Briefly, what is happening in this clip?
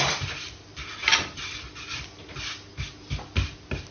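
Metal spatula knocking and scraping against a small frying pan of wraps frying in oil: scattered clicks and taps.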